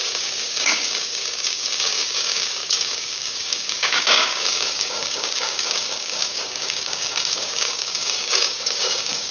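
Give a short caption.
Meat sizzling on a wire grill over glowing charcoal, a steady hiss with fat crackling and spitting throughout, and a few sharper clicks.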